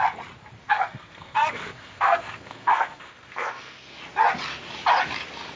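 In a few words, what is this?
dog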